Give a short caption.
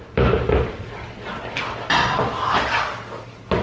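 Wooden spoon stirring thick cheese sauce in a frying pan, with scattered knocks and clatter of spoon and pan.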